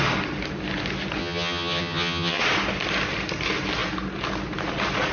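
White paper wrapping rustling and crinkling as a package is torn open by hand, with a loud crackle right at the start and another about two and a half seconds in.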